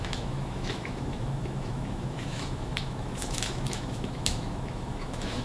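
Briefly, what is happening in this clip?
A person chewing a mouthful of a turkey sandwich close to the microphone: irregular wet mouth clicks, smacks and crunches.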